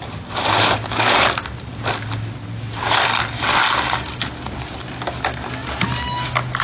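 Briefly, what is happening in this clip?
Gravel crunching and scraping as a toy front loader's bucket is pushed into it and scoops it up, in several bursts with scattered clicks of stones in between.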